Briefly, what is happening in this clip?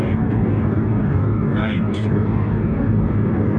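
Steady road and engine noise inside a moving car's cabin at highway speed, a constant low drone.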